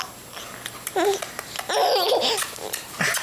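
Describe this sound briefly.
A baby laughing and giggling in several short bursts.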